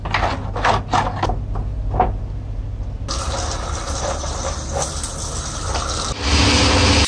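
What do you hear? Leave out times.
Abrasive blast gun in a sandblasting cabinet spraying compressed air and grit onto small metal typewriter parts: a loud, steady hiss that cuts out briefly a few times as the trigger is released.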